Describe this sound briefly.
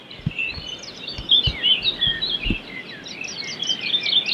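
A dense chorus of many small birds chirping and twittering rapidly without pause.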